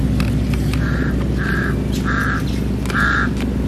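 A bird calling four times in short, evenly spaced calls, starting about a second in, over a steady low background hum.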